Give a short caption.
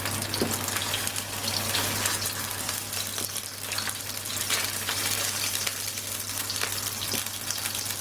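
Hot oil crackling quietly with a few pops in a nonstick frying pan.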